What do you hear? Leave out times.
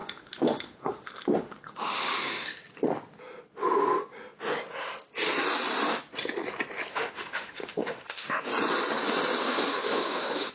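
A man eating spicy ramyeon noodles close to the microphone: several loud slurps of noodles.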